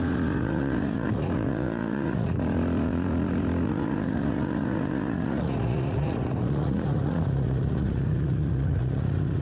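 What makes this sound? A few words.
ATV engine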